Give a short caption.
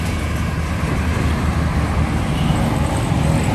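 Street traffic ambience: a steady low rumble of cars and motorbikes running along the road.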